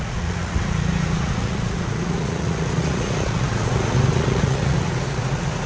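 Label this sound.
motorbike engine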